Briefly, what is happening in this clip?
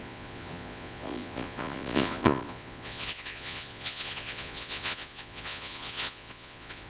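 Plastic wrapper of an individually wrapped American cheese slice being peeled open.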